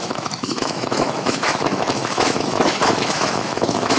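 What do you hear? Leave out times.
Firecrackers going off on the ground in a rapid, continuous string of loud bangs and crackles.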